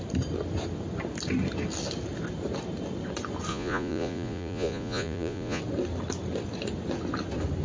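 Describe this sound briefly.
Close-miked chewing and biting of deep-fried mooli kachori, with irregular crunchy clicks throughout.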